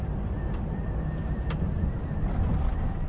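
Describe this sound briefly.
Volvo FH truck cab at motorway cruising speed: a steady low rumble of engine, tyres and road heard from inside the cab, with a few faint ticks.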